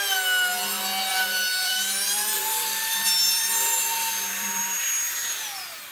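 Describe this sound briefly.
DeWalt compact trim router running as it cuts the edge profile of a plywood workpiece.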